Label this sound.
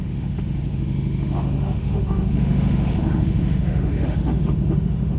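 motorcycle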